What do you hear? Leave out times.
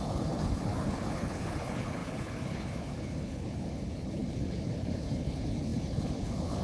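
Big waves breaking on a sandy beach in a rough sea.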